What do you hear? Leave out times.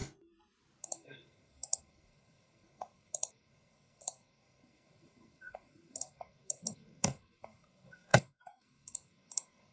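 Irregular clicks of a computer mouse and keyboard, some in quick pairs.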